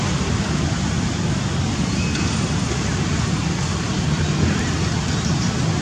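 Steady outdoor background rumble and hiss, heaviest in the low end, with no distinct animal calls; a few faint high chirps come near the end.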